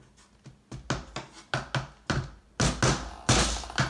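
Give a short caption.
Hammer driving a short nail into a thin wooden paddle on a tabletop.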